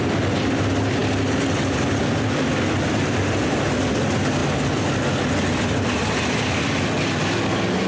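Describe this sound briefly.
A field of IMCA Sport Modified dirt-track race cars running around the oval, their engines a loud, steady drone.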